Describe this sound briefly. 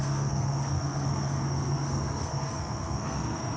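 Steady high-pitched insect chorus, a continuous trill that does not let up, over a low steady hum.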